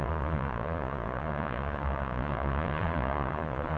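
Fire from burning railroad fuel tank cars roaring steadily, a low rumble with hiss.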